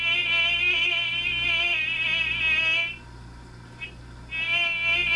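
Streamline "Time Flies" BTZ497 alarm clock sounding its alarm, an imitation of a buzzing fly. The buzz, slightly wavering in pitch, runs for about three and a half seconds, stops for over a second, then starts again.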